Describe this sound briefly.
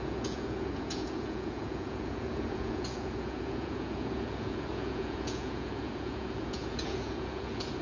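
Steady hum of an idling diesel locomotive at a station.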